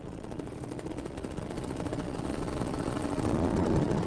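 Paramotor engine running steadily in flight, a fast even buzz of firing pulses that grows gradually louder.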